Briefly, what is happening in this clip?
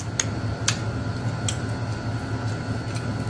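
Eating crab and shrimp by hand: about half a dozen scattered sharp clicks of shell and mouth as meat is picked out and eaten, over a steady low hum.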